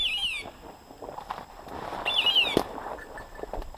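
A short, high, descending call repeats about every two seconds over the rustle of someone pushing through brush. A single sharp snap comes about three quarters of the way through.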